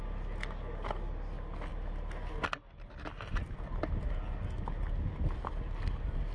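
Gloved hands handling and fitting demolition charges against a concrete wall among rubble: scattered clicks, taps and scrapes over a steady low rumble, which dips briefly about two and a half seconds in.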